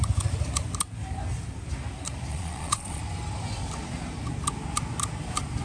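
Small metal clicks, about a dozen at uneven intervals, some with a short ring, from a 1930s Ronson Tuxedo cigarette-case lighter being worked by hand. A steady low rumble runs underneath, loudest in the first second.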